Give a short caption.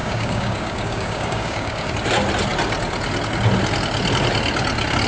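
Diesel engines of laden light dump trucks pulling away along a dirt haul road, a steady low engine drone with a few sharp knocks scattered through it.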